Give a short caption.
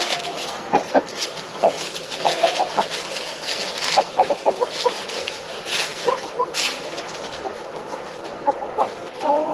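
A small flock of chickens in a pen clucking.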